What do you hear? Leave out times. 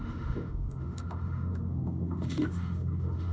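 A steady low motor hum, with scattered light ticks and knocks.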